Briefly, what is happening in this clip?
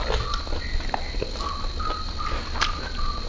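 Close-miked eating sounds: chewing and mouth clicks, with fingers mixing rice on a plate.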